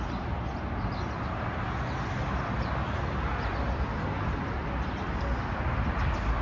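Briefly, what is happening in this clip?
Steady outdoor background noise with a low rumble from wind and traffic on the road below, with a few faint high chirps.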